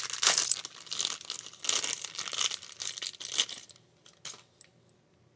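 Plastic packaging around a small figure being crinkled and torn open: a run of rustles and crackles for about four seconds, then a few faint clicks before it goes still.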